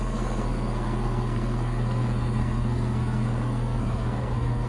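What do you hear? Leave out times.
Diesel engines of a Class 170 Turbostar multiple unit idling while the train stands at the platform.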